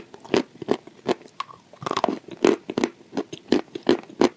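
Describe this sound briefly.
Close-up mouth sounds of someone chewing dry, crunchy edible clay.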